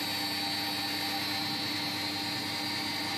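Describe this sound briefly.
CNC router spindle running with an engraving bit cutting lettering into composite sign material: a loud, steady hiss and whine.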